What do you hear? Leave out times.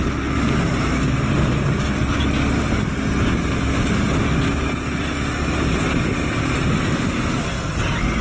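Diesel engine of a wheel loader running under load as its bucket shoves over a cinder-block wall, its pitch and level rising and falling with the work. A few sharp knocks of blocks crashing stand out.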